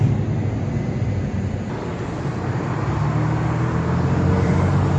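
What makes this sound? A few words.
traffic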